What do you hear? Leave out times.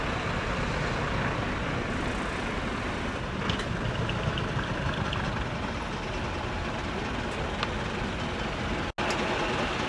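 Heavy diesel trucks running as they drive slowly past.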